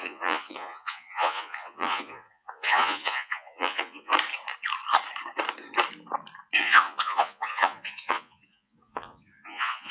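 Close-miked crunching and chewing of foam ice bars coated in matcha powder: rapid, irregular crunches of the ice breaking between the teeth, with a short pause near the end before a fresh bite.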